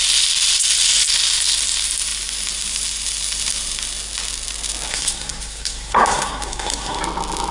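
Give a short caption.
Chicken and vegetable skewers sizzling on a hot stovetop plancha griddle.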